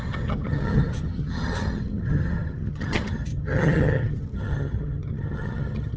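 A mountain biker breathing hard, out of breath just after a timed race stage, with three heavier breaths about a second and a half apart over a faint steady hum.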